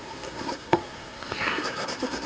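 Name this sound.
pen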